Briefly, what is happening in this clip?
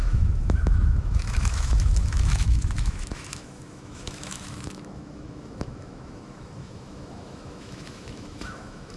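Slow, careful footsteps crunching through dry leaf litter. Wind rumbles on the microphone in two stretches.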